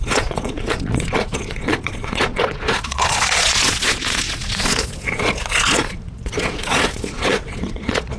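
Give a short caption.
Close-miked crunching and chewing of a crumb-coated mozzarella corn dog, the crisp crust crackling with each bite. It comes in three louder stretches of crunching, with chewing in between.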